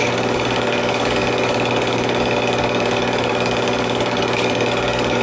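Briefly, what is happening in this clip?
Home-movie film projector running: a steady mechanical whir and hum made of many even tones.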